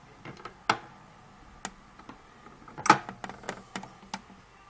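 Record player's tonearm mechanism clicking and knocking as the arm lifts off the 45 rpm single and swings back to its rest at the end of the side. The clicks come irregularly, with a louder clack about a second in and the loudest knock about three seconds in.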